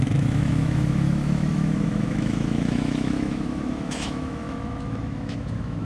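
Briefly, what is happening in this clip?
Motorcycle engine running.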